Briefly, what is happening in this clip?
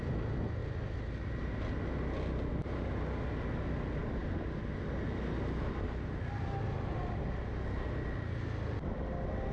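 Wind buffeting the microphone on a moving motorbike, over a steady low rumble of the bike's engine and road noise.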